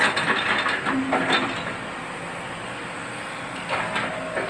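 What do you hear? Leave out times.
JCB crawler excavator's diesel engine and hydraulics running with a steady whine, while its bucket scrapes through and drops rock and soil in several loud crunching bursts.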